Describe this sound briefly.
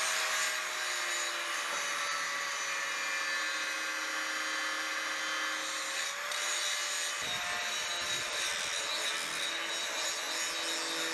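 Electric angle grinder grinding on steel frame tubing: a loud, continuous grinding with a motor whine that dips and rises as the disc bites.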